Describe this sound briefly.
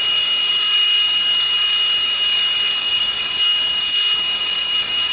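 Wood lathe running at a steady speed with a high, even whine, while sandpaper is held against the spinning wooden workpiece under a steady hiss.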